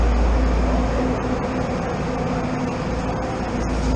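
Diesel railcar standing at the platform with its engine idling: a steady drone with a low rumble and a hum, dipping slightly in the middle.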